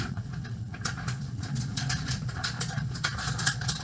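A sheet of paper handled and folded by hand, faint irregular rustling and small crackles as it is bent and creased.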